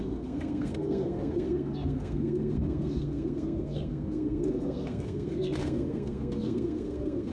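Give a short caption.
Many racing pigeons cooing all at once, a continuous overlapping burble.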